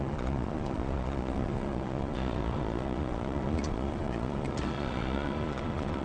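Camper van driving along a road, heard from inside the cab: steady engine and road noise, with a few light clicks.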